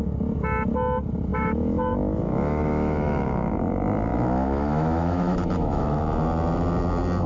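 A vehicle horn beeps five short times, then two Bajaj Pulsar RS200 single-cylinder motorcycles accelerate hard off the line in a drag race. Their engine pitch climbs, drops back at each gear change and climbs again.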